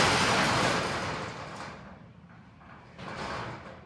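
Corrugated metal roll-up door of a storage unit being pulled down shut, a loud rattle that fades over about two seconds, then a second, shorter rattle about three seconds in.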